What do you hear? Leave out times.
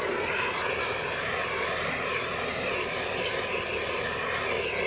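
Propane torch burning with a steady rushing noise, used to shrink the heat-shrink breakout of a power cable termination.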